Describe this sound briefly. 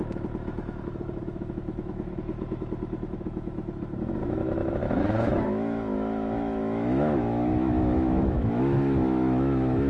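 Dirt bike engine heard from on the bike, its pitch rising and falling as the throttle is worked.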